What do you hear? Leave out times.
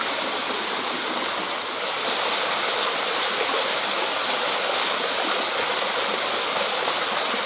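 Small waterfall splashing down a mossy rock face.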